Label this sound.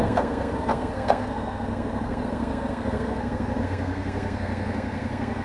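motorcycle engine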